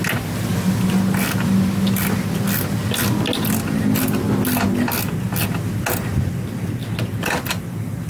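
Irregular metallic clicks and taps as the oil catch can and its nuts are fitted by hand to the strut-tower bracket, with a faint low steady hum underneath. The sharpest click, near the end, rings briefly.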